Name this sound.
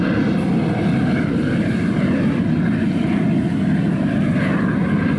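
jetboat engine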